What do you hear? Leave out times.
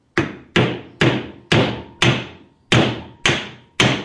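Ball-peen hammer striking a wooden block laid on a Land Rover Series 3 gearbox casing to drive parts home.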